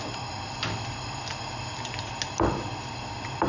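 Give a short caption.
A ceramic mug set down on a hard countertop.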